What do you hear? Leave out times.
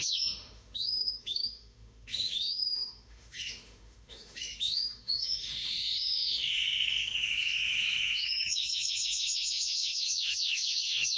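Black agate canary singing: rapid high trills and rolls of repeated notes.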